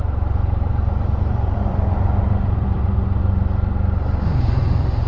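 Can-Am Spyder RT Limited three-wheeler's Rotax 1330 ACE inline-three engine running steadily while riding. Its note drops about four seconds in.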